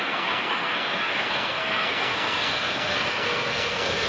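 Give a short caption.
Boeing 777 jet airliners on landing approach. Their engines make a steady jet noise with whining tones.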